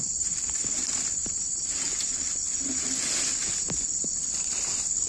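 Steady high-pitched drone of insects, with a few light clicks and rustles scattered through it.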